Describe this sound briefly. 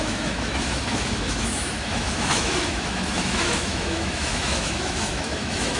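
Mixed freight cars of a manifest train rolling past at close range. The steel wheels give a steady rumble with irregular clacks over the rail joints and crossing.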